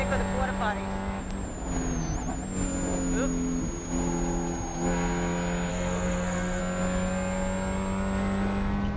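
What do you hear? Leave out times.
Spec Miata's four-cylinder engine heard from inside the cabin at sustained high revs on track.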